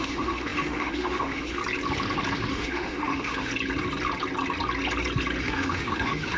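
Water from a double-cascade aquarium filter trickling and splashing steadily into the tank, over a low steady hum.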